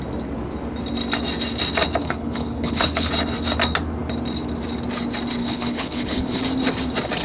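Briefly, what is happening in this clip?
Stick-welding arc from a small inverter stick welder crackling and sputtering at about 80 amps, in several dense bursts with sharp pops between them.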